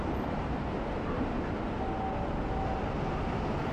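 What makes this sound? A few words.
road traffic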